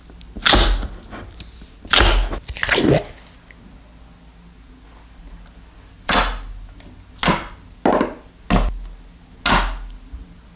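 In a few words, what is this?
slime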